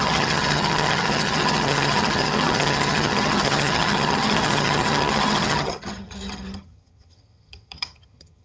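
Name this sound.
sewing machine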